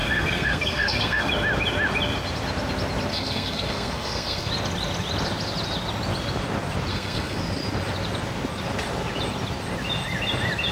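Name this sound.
animal calls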